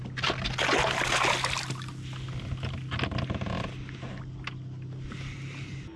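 A walleye dropped back into the lake, hitting the water with a splash about half a second in, followed by lighter water sounds. Under it runs a steady low hum that stops near the end.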